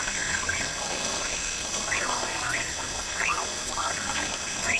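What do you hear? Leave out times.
Many short, squeaky animal calls, each rising and falling in pitch, overlapping one another, over a steady high-pitched drone.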